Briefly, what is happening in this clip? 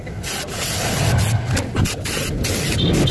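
Aerosol spray-paint can spraying in short hissing bursts with brief breaks between them, painting the tyre lettering.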